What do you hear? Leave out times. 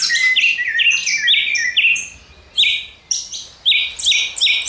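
Several Brazilian wild songbirds singing over one another: a dense run of quick chirps and rapid trilled phrases, broken by brief pauses.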